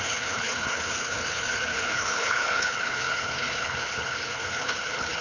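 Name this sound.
electric motor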